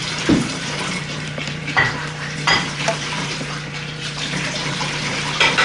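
Dishes being washed by hand at a kitchen sink: plates, pots and cutlery clink against each other several times, with a quick run of clinks near the end, over water in the sink and a steady low hum.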